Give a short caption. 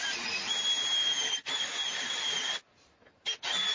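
Cordless drill boring through the steel hub of a PTO sheave and its shaft adapter for a bolt, the bit squealing in the metal.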